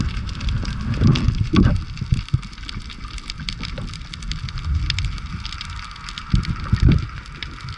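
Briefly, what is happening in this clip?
Underwater sound on a diving camera.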